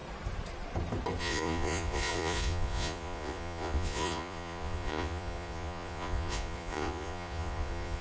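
Ceramic tile being laid and slid into place on a wooden shelf: scraping and rubbing against the wood, with a busy patch of scrapes and clicks about one and a half to two and a half seconds in and a few single light knocks after that.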